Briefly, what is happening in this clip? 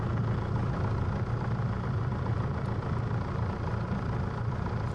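Single piston engine and propeller of a Grob 115 running at low power after landing, a steady loud drone heard inside the cockpit.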